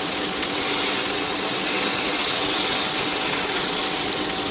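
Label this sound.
frying vegetables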